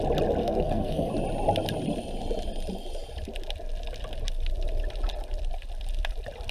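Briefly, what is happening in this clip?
Muffled water noise heard through an underwater camera housing.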